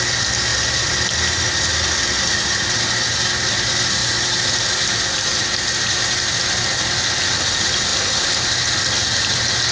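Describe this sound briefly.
Water running and splashing into the wash tub of a Toshiba twin-tub washer as it fills for the rinse.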